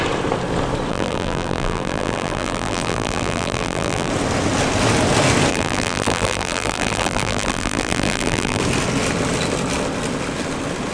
Cruz das Almas, Bahia, Brazil - O som da Mata
Captação de audio no Parque Ambiental Mata de Cazuzinha uma reserva florestal localizado no bairro Ana Lúcia em Cruz das Almas Bahia Brazil a captação foi nos dia 04 de Março de 2014 as 18:30h, Atividade da disciplina de Sonorização ministrada pela docente Marina Mapurunga do Curso de Cinema e Audiovisual da Universidade Federal do Recôncavo da Bahia UFRB CAMPUS LOCALIZADO NA CIDADE DE cachoeira Bahia Brazil, Equipamento utilizado foi o gravador de audio Tascam Dr40 formato em Wave 16 bits 44.100 khz.